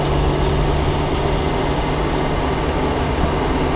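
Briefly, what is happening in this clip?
Steady car driving noise heard from inside the cabin: a low engine and drivetrain hum with tyre and road noise on a wet road.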